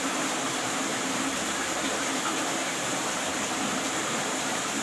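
Steady ambient hiss of a flowing stream, with an even, high drone above it that does not change.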